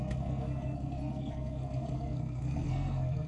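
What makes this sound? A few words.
car engine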